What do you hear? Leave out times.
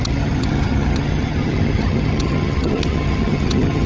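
A steady low machine hum.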